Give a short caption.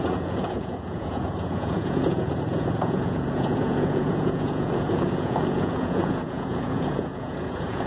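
Small vehicle engine running steadily while driving over a rough gravel road, with scattered rattles and wind noise on the microphone.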